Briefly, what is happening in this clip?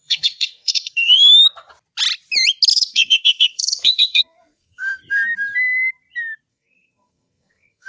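Asian pied starling (jalak suren) singing: a jumble of harsh chattering notes, clicks and rising whistles.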